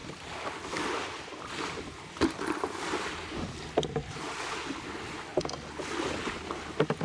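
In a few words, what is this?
kayak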